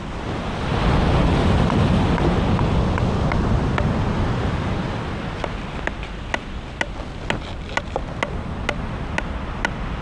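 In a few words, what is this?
knocking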